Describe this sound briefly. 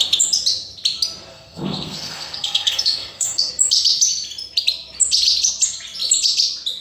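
European goldfinches, an adult with its fledglings newly out of the nest, calling in quick runs of high, twittering chirps with short pauses between bursts.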